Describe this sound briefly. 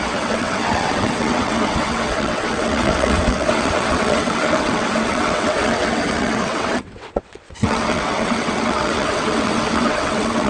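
Hand-held gas blowtorch burning with a steady hiss as its flame scorches an oak handle for a burnt finish.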